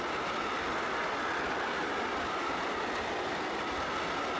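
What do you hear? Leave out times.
A freight train approaching and passing close by.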